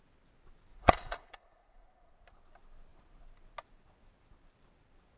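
A single close shotgun shot about half a second in, followed by a few fainter clicks.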